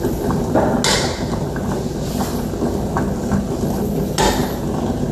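Metal fork clinking against a stainless steel saucepan while prodding potato chunks in hot water to test whether they are fork tender: two sharp clinks, about a second in and near the end, with fainter ticks between.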